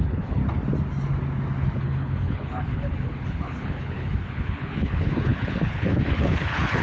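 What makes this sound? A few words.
traffic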